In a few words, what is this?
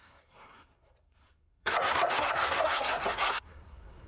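power drill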